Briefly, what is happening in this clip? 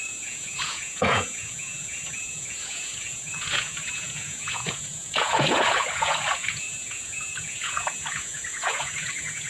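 Water splashing as a hooked softshell turtle is hauled in on a hand line at the stream's edge.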